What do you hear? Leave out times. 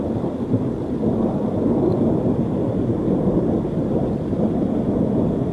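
Thunder rolling.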